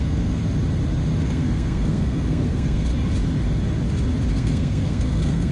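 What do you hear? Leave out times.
Jet airliner's engines running steadily while the plane taxis, heard inside the cabin as an even, low rumble that neither rises nor falls.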